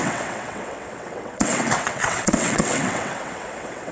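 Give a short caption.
Aerial firework shells bursting in a display.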